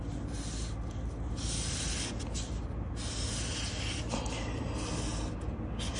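Felt-tip marker drawn across paper in faint rubbing strokes as the lines of a rectangle are drawn, over a low steady hum.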